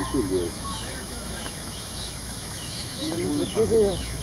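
Outdoor ambience: faint bird chirps throughout, and two brief bursts of distant human voices, one at the start and one near the end.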